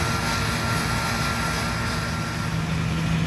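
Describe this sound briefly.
John Deere T560i combine harvester running under harvesting load while cutting wheat: a steady engine and machinery drone with a strong, even low hum.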